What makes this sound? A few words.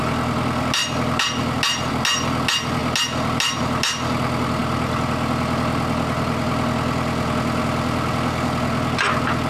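sledgehammer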